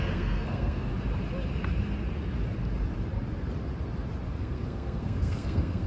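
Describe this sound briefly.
Busy city street traffic.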